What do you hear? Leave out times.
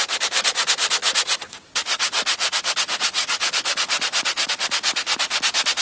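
Hand-sanding rust off the steel blade of a vintage cleaver: rapid, even back-and-forth scraping strokes.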